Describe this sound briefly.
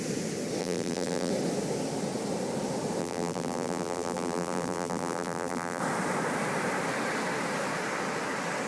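Ocean surf.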